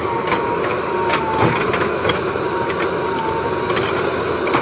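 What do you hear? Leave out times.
JCB 3DX Super backhoe loader running under load as its backhoe arm works a big log: a steady diesel engine note with a hydraulic whine that wavers up and down in pitch as the arm moves. A few sharp knocks of the bucket against the log come through along the way.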